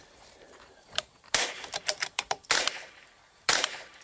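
.22 LR rifle firing a string of sharp single shots about a second apart, with fainter clicks between them.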